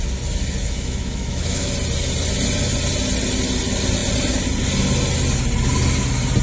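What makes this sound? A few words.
dump truck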